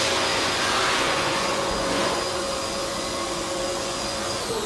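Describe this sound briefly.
Electric hand dryer running with a loud, steady whirr and whine.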